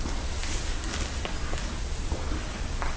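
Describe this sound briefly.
A young Dexter calf shifting its hooves on a straw- and gravel-strewn barn floor and nosing at a leather work glove: scattered soft rustles and clicks.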